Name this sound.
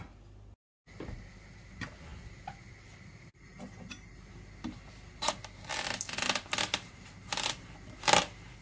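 knife cutting watermelon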